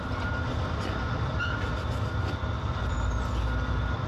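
Steady low rumble of an idling truck, heard from inside the truck's cab, with a faint click or two of cutlery against a plate.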